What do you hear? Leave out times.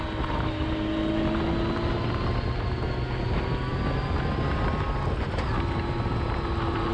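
Yamaha YXZ 1000R side-by-side's three-cylinder engine driving over sand dunes.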